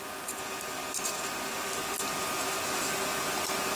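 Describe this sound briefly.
Small flush cutters snipping and snapping ABS support material off a 3D-printed figurine: scattered sharp clicks at irregular intervals, over a steady background hum.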